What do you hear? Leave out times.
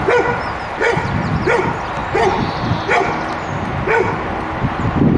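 A dog barking repeatedly in short, sharp barks, about eight of them.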